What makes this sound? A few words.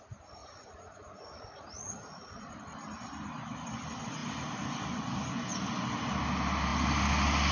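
truck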